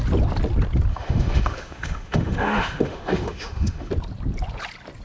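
Wind buffeting the microphone on open water, a low rumble with scattered knocks, and a brief hiss about two and a half seconds in.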